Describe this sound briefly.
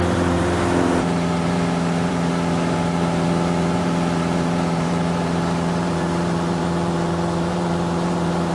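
Cessna 172 floatplane's engine and propeller heard from inside the cabin as the plane runs on the water.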